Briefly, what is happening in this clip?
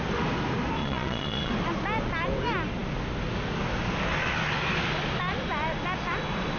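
Steady motor-traffic noise of a busy street with many motorbikes, under a constant low engine hum and road noise from the moving vehicle carrying the recording. Short high chirps and squeaks cut through now and then.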